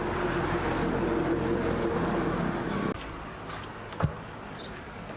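A motor vehicle engine running loudly, cutting off abruptly about three seconds in, then a single sharp knock about a second later.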